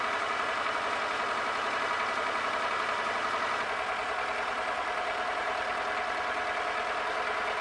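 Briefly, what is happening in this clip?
Tractor engine idling steadily.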